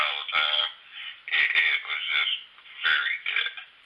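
Only speech: a man talking over a telephone line, thin and narrow in sound, in short bursts with brief gaps.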